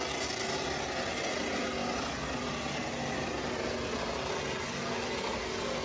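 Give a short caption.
Chevrolet Silverado pickup's engine held at steady high revs during a burnout, its rear tyres spinning and smoking on the pavement.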